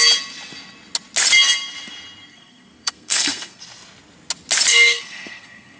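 Suppressed .300 Blackout AR-15 firing five shots about a second and a half apart, most of them followed by the ringing clang of a struck steel plate target.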